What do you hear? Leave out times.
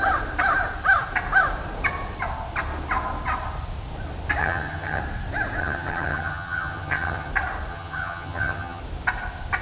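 A flock of wild turkeys calling: many short, repeated calls overlapping, continuing without letup. The flock is stirred up just after a shotgun shot dropped one of the hens.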